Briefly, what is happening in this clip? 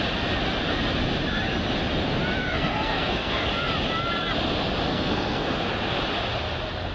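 Surf washing steadily onto a sandy beach.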